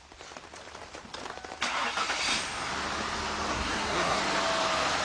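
2000 Mercury Cougar's Duratec V6 being started: it catches suddenly about one and a half seconds in, then runs steadily at a fast idle that slowly drops in pitch as it settles. The engine has a misfire.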